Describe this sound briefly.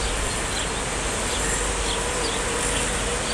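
Robotic lawn mower's electric motors giving a steady, buzzing hum as it drives across the grass, the pitch wavering slightly as it works, with short high chirps repeating over it.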